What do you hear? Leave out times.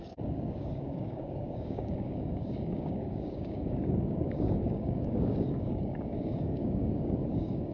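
Wind rumbling over the camera's microphone, with water washing against the jetty rocks.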